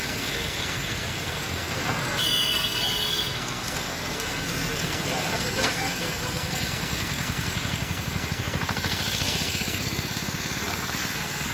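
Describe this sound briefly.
Street ambience: vehicle engines and traffic running.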